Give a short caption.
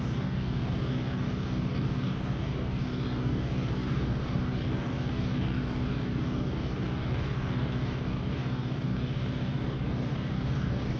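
Stearman biplane's radial engine and propeller running steadily in cruising flight, with a rush of wind over the wing-mounted microphone.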